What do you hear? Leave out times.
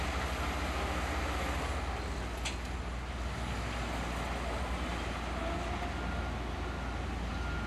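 Heavy diesel engines of a Shantui crawler bulldozer and dump trucks running under load.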